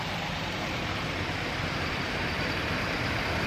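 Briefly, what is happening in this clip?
Engines of a procession of old farm tractors running as they drive past one after another, the engine note changing as each one passes.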